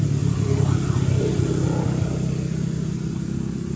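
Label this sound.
vehicle engine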